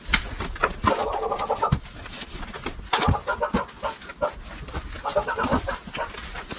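Hens clucking in three short bouts, with scattered rustles and knocks from weeds being pulled by hand.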